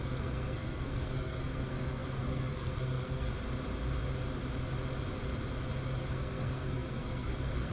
workum, het zool: in front of marina building - the city, the country & me: outside ventilation of marina building
the city, the country & me: august 1, 2012